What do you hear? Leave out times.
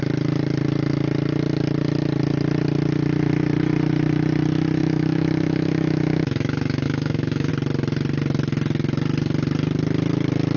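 Motorcycle engine running under way, heard close up from the pillion seat on a rough dirt road. The engine note holds steady.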